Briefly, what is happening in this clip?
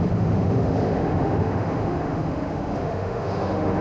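Lockheed Super Constellation's four Wright R-3350 radial piston engines and propellers droning on landing approach, growing louder as the aircraft comes nearer.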